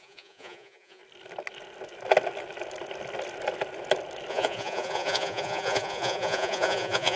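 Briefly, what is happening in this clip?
Mountain bike rolling over a dirt trail: steady tyre and drivetrain noise with the bike rattling and occasional sharp knocks over bumps.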